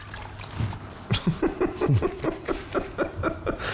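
Cloth diapers being kneaded and scrubbed by hand in water in a plastic washing bowl: quick, rhythmic squishing and sloshing, about five strokes a second, starting a little past the first second.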